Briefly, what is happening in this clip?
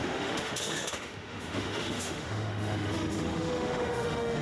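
Railway carriage wheels clattering over the rail joints as the last passenger carriage of a train rolls past.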